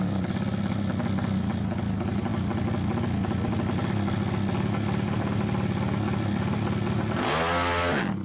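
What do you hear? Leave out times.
A 350 cc drag bike's engine idling loudly.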